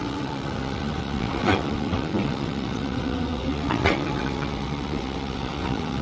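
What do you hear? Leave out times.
Hyundai 220LC crawler excavator's diesel engine and hydraulics running under load while it digs, the engine pitch shifting as the arm works.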